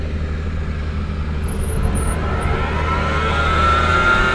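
Tractor engine running as the four-row pneumatic corn planter's air fan spins up: a whine rises from about two seconds in and levels off as the fan builds the air pressure that drops the seeds one at a time.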